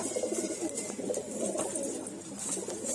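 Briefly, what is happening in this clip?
A flock of Moradabadi bhure domestic pigeons cooing, several birds at once in steady overlapping calls.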